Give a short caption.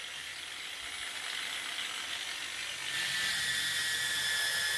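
Angle grinder with a wire brush attachment running against a pine board, brushing out the soft grain so the hard grain stands up in an aged texture.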